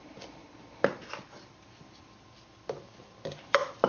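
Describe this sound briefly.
A series of sharp taps and knocks.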